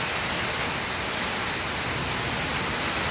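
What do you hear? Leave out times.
Steady rain with two low rolls of thunder.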